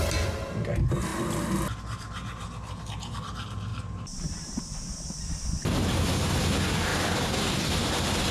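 A brief loud noise at the very start, then a toothbrush scrubbing teeth. About five and a half seconds in it switches suddenly to the steady hiss of a self-service car wash's high-pressure spray wand.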